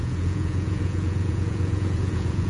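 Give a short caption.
Bulldozer's heavy diesel engine running steadily under load.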